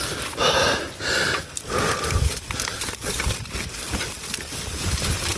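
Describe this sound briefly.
Mountain bike going down a rough, muddy trail, its chain and frame rattling with many sharp metallic clicks over a steady rumble of tyres sliding through mud.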